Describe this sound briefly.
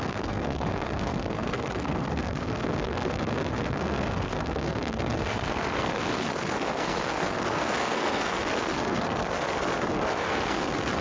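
Steady rushing road noise from a moving vehicle, with wind buffeting the microphone.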